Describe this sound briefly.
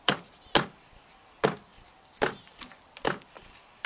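Carving hatchet chopping a green trembling-aspen spoon blank against a stump block.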